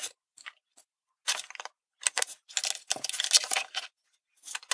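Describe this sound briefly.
Irregular small clicks and taps of metal tweezers and a circuit board being handled on a wooden table while surface-mount components are placed and soldered by hand, coming in clusters with short quiet gaps.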